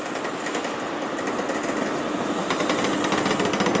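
Chiltern Railways Class 165 diesel multiple unit pulling out, its underfloor diesel engines running with a fast, steady clatter over wheel and track noise, growing slightly louder toward the end.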